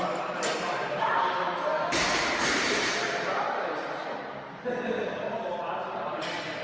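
A loaded barbell dropped onto a rubber gym floor with one heavy thud about two seconds in, with a few lighter knocks around it. Voices echo in the large hall throughout.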